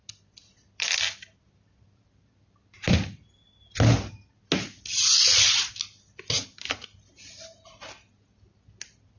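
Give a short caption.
Handling sounds of a Huawei P30 Lite smartphone and its SIM tray on a cardboard surface: light clicks and knocks as the tray is ejected with a pin and pulled out.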